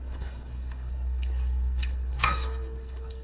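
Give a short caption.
Hand eating from a stainless steel plate.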